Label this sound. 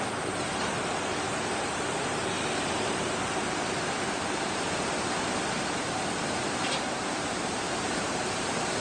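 hiss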